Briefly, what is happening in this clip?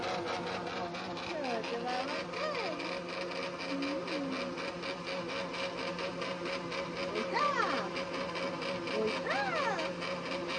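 Electric mixer grinder with a stainless-steel jar running steadily, a continuous motor noise with a steady hum.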